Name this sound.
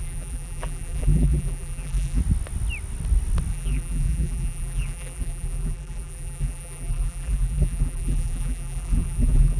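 wind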